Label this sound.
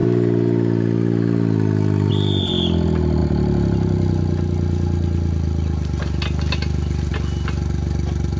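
car engine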